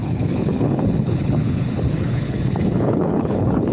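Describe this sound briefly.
Motorcycle being ridden along a dirt track: its engine running steadily under wind rushing over the microphone.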